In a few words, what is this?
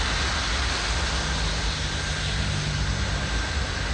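jet engine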